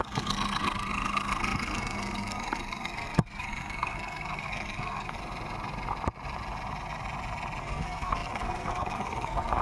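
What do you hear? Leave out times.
Hot-tub jets running: a steady churning of water and air bubbles, heard with the microphone under water.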